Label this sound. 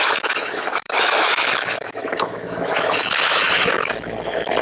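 water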